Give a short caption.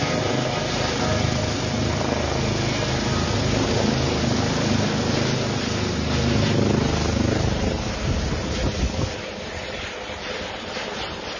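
Air ambulance helicopter flying overhead and climbing away after takeoff.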